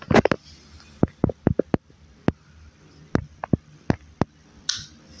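About a dozen sharp, irregular clicks and taps from handling a clear plastic deli cup and tweezers, with a short rustling scrape near the end.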